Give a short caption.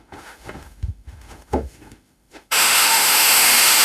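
DeWalt electric chainsaw cutting through a thick wooden board.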